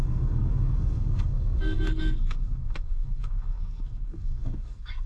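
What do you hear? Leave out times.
Maruti Suzuki Ciaz heard from inside the cabin: a steady low engine and road rumble at crawling speed.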